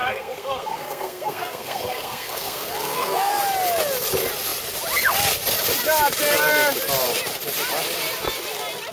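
Children's voices calling out and squealing, high-pitched and without clear words, with one long rising-and-falling call about two and a half seconds in.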